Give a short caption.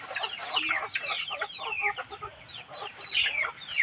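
A flock of chickens calling around feed being scattered.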